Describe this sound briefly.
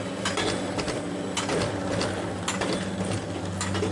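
Mountain coaster sled being hauled up the climbing section of its rail: a steady mechanical hum that grows louder.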